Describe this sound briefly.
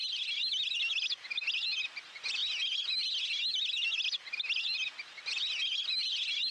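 Flock of teal giving high, rapid chirping whistles without pause.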